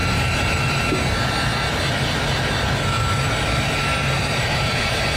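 Hand-held hot-air blower switches on and runs steadily, a rushing blow of air over a thin motor whine, drying moisture out of a water-damaged car audio amplifier.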